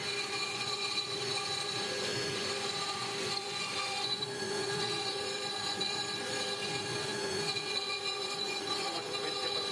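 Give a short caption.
CNC-6090 router spindle whining steadily at one high pitch as its small cutter mills sandstone under a stream of coolant, with the rasp of the cutter in the stone underneath.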